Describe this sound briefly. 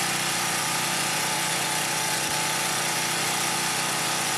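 Husky 1850 W portable generator's small OHV engine running steadily at an even pitch on natural gas, fed through a hose into the bottom of the carburetor with the main jet removed.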